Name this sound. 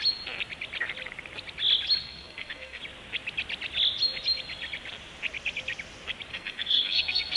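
songbird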